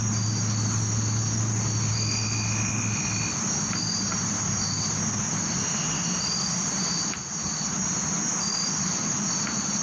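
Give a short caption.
Insects calling in the woods.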